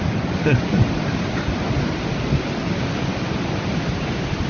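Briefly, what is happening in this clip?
Steady outdoor background hiss picked up by a phone microphone.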